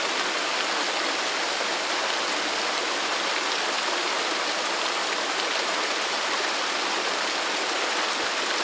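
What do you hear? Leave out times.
Steady rush of water pouring from a channel in a wall and splashing into a stone reservoir tank.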